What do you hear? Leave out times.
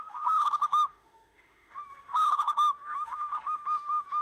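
Zebra dove (perkutut) singing.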